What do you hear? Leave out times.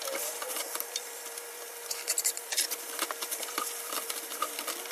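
Cooking utensils stirring and tossing bean sprouts in a frying pan: scattered clicks and taps against the pan with short scraping, rustling stretches, over a steady hum.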